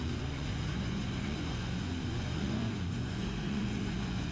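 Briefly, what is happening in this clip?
Quad (ATV) engine revving hard again and again as it churns through deep mud.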